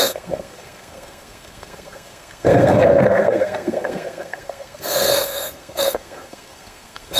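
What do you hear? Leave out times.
Scuba diver breathing through a regulator underwater: bursts of exhaled bubbles with a hiss of air, four big breaths and a few smaller ones.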